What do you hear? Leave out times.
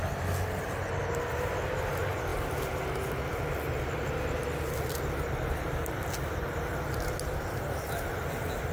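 Steady outdoor background in an open field.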